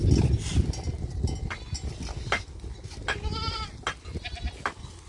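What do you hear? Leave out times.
Goats bleating on and off: several wavering calls.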